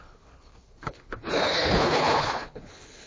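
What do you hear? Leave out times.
A man blowing up a rubber balloon by mouth: a quick intake of breath.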